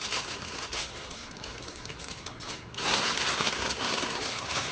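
Plastic mailer bag crinkling and rustling as it is pulled and torn open by hand, getting louder about three seconds in.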